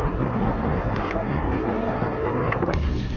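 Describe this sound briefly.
Wind buffeting an action camera's microphone over water sloshing against a sea kayak's hull: a steady, low rushing noise.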